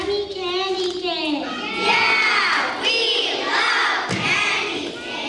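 A group of children shouting together, with cheering. A single drawn-out child's voice comes first, and many voices join loudly about one and a half seconds in.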